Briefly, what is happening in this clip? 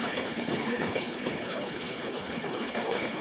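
Train running along the track: a steady rumble with a hum, broken by many short clicks and knocks of the wheels over the rails.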